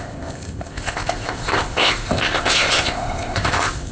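Seasoning packet crinkling and rustling in the hands, a run of crackly rustles starting about a second in and stopping near the end.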